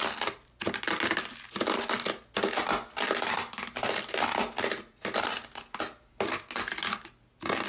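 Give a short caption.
Ceramic knife blade pressed and scraped through coarse dry beach sand, the grains giving loud, gritty crunches in quick repeated strokes. The crunching comes in dense runs broken by a few short pauses.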